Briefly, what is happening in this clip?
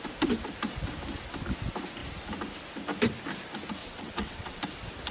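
Hand screwdriver backing a large screw out of a wooden board: scattered small clicks and short creaks of the screw turning in the wood.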